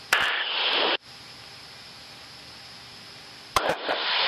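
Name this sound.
intercom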